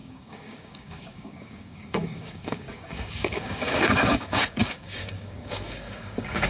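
Handling noise from hands and a camera working in a car's wheel arch: a sharp click about two seconds in, a loud burst of scraping and rustling about four seconds in, then a few scattered clicks.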